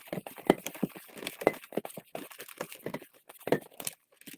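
Long latex twisting balloon squeaking and rubbing as it is twisted into a row of small bubbles: a quick, irregular run of squeaks and clicks that thins out near the end.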